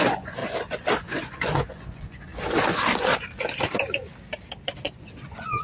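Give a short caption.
A mother dog and her newborn puppies stirring: irregular rustling, scraping and wet clicking sounds come in clusters.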